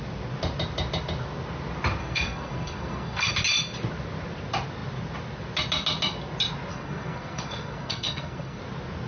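A metal spoon clinking and scraping against a steel cooking pot, in short clusters of quick clinks, loudest about three seconds in, over a steady low hum.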